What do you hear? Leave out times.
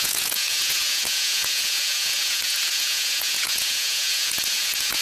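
Small plastic Lego pieces clicking and clinking as they are handled and snapped together: scattered sharp clicks over a steady hiss.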